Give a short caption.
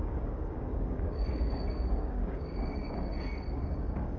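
Train rolling with a steady low rumble.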